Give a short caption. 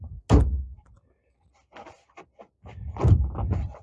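Knocks, clunks and clicks of a side-by-side's aftermarket framed upper door being worked and adjusted in its frame.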